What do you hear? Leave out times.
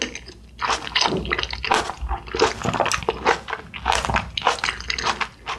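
A mouthful of Shine Muscat grapes being bitten and chewed: many short, irregular chews one after another.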